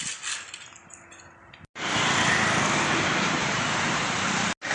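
Steady rushing outdoor noise with no clear pitch, coming in loud about one and a half seconds in after a faint quiet background, and dropping out for a moment near the end.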